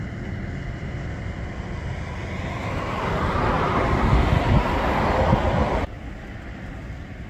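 Wind buffeting the microphone, with a rushing noise that swells for a few seconds and then cuts off abruptly about five and a half seconds in.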